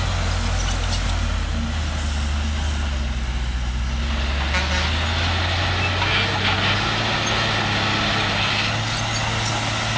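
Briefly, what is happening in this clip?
Shantui crawler bulldozer's diesel engine working steadily.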